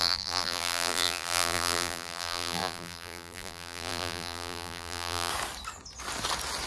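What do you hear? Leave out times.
Rustling and scraping of a young Japanese maple's leafy branches and stems dragging against a cardboard box as the tree is slid out of it, coming in uneven bursts.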